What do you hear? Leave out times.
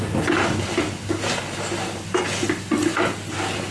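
A spatula scraping and knocking in a nonstick kadai at irregular intervals, as spice-coated idli pieces are stirred and tossed in sizzling oil to fry them crisp.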